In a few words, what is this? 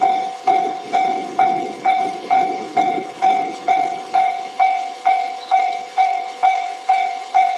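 crossing bell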